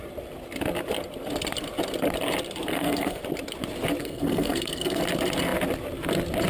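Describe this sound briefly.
A mountain bike rolling down a trail.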